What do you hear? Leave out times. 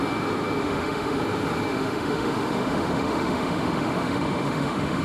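DS3 electric locomotive pulling a passenger train away from the platform.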